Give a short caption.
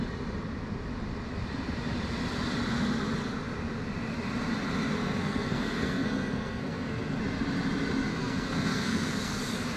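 An intercity passenger train hauled by an EU07 electric locomotive approaching and rolling past while slowing for its stop.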